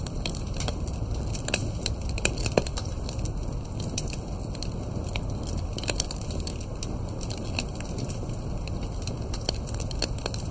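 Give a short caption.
Wood fire crackling: frequent irregular snaps and pops over a steady low hiss and rumble of the flames.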